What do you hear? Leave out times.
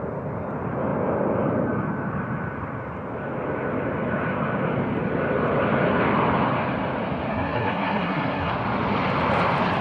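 Boeing 737-800 airliner's CFM56-7B jet engines on landing approach, a steady rumble that grows louder as the plane closes in.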